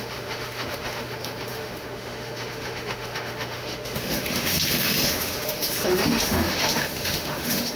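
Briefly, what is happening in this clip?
Water running into a bathtub while shampoo-lathered hair is scrubbed by hand, with irregular wet splashes and rubbing, a few of them louder.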